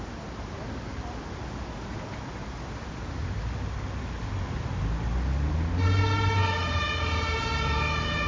a 24 hour soundscape of this intersection, where gentrification is visible as well as audiable